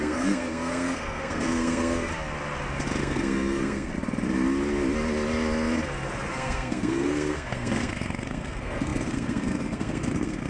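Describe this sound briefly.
Dirt bike engine being ridden hard on a trail, its pitch rising and falling again and again as the throttle is opened and closed.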